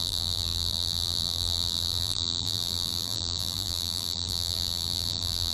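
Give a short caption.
Insect chorus: a steady, unbroken high-pitched drone, over a faint low rumble.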